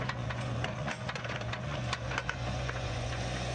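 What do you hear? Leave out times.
CAT 262C skid steer's diesel engine running as the machine drives and turns, its engine note shifting up and down.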